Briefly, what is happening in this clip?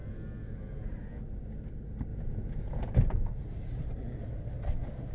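Dodge Ram pickup's engine running with a steady low rumble, heard from inside the cab, with a few knocks and clunks from the driver's seat being worked on.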